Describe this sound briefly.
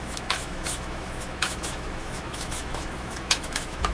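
Tarot cards being handled and laid out: about a dozen light, irregular snaps and taps of card stock.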